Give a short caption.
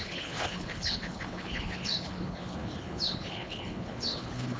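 Welsh and Airedale terrier puppies play-fighting: low growling with scuffling and pawing in loose dirt, with short high squeaks.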